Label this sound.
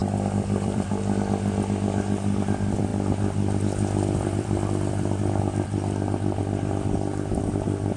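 boat engine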